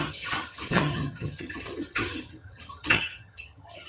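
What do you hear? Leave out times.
Irregular rustling and light clicks and knocks of objects being handled.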